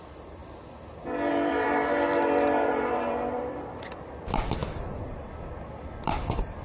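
Distant multi-note horn of a VIA Rail Venture trainset, one long blast of about two and a half seconds, with a second blast starting near the end. Between the blasts come two pairs of sharp, loud clicks.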